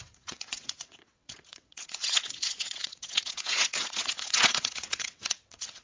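Foil wrapper of a 2018-19 Upper Deck Series 1 hockey card pack being crinkled and torn open by hand, light rustling at first and then a loud run of crackling and tearing from about two seconds in.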